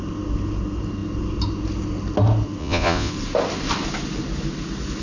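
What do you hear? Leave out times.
A wire whisk scraping cake batter out of a metal saucepan.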